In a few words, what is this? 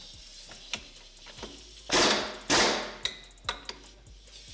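impact wrench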